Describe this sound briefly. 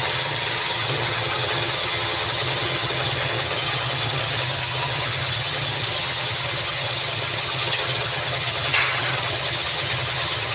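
Steady running noise of large factory machinery.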